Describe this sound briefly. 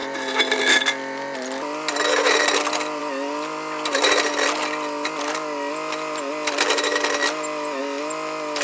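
Yanmar mini excavator's diesel engine running steadily, its pitch sagging and recovering again and again as the hydraulics take load while the bucket digs a trench through turf.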